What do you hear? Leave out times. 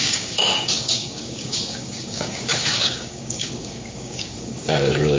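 A long slicing knife cutting through smoked brisket on a plastic cutting board, with scattered clicks and knocks as the blade meets the board.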